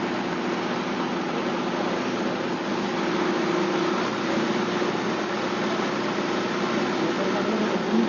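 Diesel engines of two tractors, a Sonalika DI 750 and an Indofarm, running steadily at idle while hitched back to back for a tug-of-war pull.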